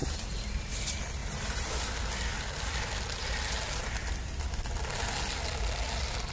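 A small 3D-printed RC crawler truck's electric motor and gear drivetrain whirring faintly as it crawls over leafy dirt, over a steady low rumble.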